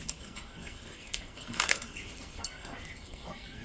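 Hands eating rice and curry off plates, with small clicks and one louder clatter about one and a half seconds in, while birds chirp and cluck in the background.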